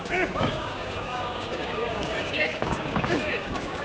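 Kickboxing strikes landing: a quick run of three sharp thuds about three seconds in, amid shouting voices in the hall.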